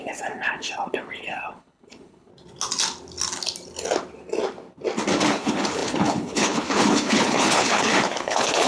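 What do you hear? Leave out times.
A crinkly plastic snack bag of puffed cheese doodles being handled and rattled, in three long bouts of dense crackling with quieter stretches between.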